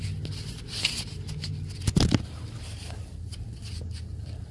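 Metal clicks and clinks of a ratchet socket wrench and its extension being handled and fitted together, with a louder double clack about two seconds in, over a steady low hum.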